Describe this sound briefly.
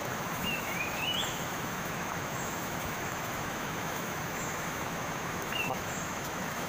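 Tropical forest ambience: a steady, high-pitched insect drone with a faint regular pulse.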